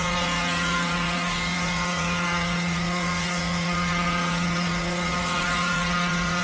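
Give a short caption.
Electric orbital finishing sander running steadily at full speed, its sanding pad working over a flat laser-cut plywood panel.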